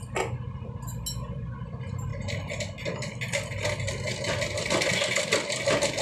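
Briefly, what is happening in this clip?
Sewing machine stitching a folded fabric strip, running steadily in two spells.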